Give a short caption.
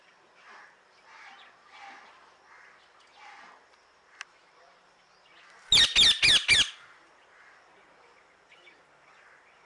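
Male Indian ringneck parrot (rose-ringed parakeet) calling: four bouts of shrill screeches, each a fast run of three or four calls, with faint chirping between the bouts.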